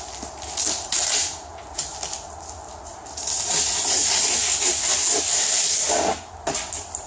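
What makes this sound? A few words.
hand saw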